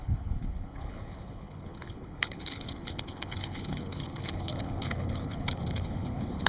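Low steady rumble of wind and water, with a string of sharp irregular clicks and ticks from about two seconds in; the loudest come near the start of the run and near its end.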